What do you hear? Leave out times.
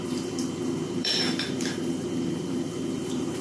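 A metal spoon clinking and scraping against a glass bowl as a chopped-vegetable filling is scooped out and spooned into roasted eggplant halves, with a few sharper clinks, over a steady low hum.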